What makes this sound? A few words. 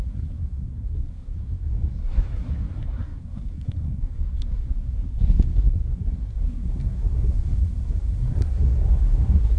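wind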